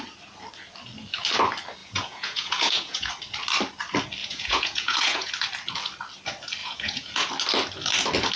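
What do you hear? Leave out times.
A dog eating raw food from a steel bowl.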